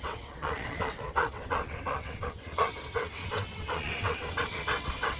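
A dog panting quickly and steadily, about three to four pants a second, faint and close.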